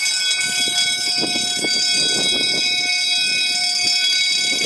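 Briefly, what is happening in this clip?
Level-crossing warning bell ringing as a set of steady high tones, over the rising rattle and rumble of a MetroValencia train.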